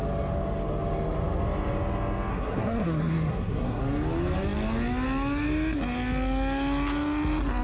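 Inline-four sport bike engine held at steady revs on the start line, then launching: the revs climb hard through the gears, with the pitch dropping at each quick upshift, twice in the latter half and once more at the end.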